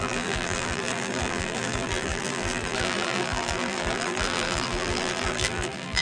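Bench drill press running with a 14 mm bit cutting through a square steel tube: a steady motor hum under an even grinding noise. About five and a half seconds in, a few sharp metallic clinks as the tube is shifted on the iron table.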